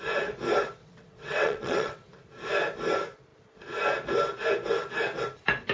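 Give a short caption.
Flat hand file scraping back and forth across a cast aluminium crossbow riser clamped in a vise, taking down the seat for the limbs.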